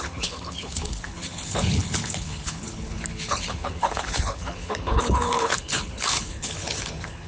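Domestic hens clucking quietly now and then, with a few light scattered taps.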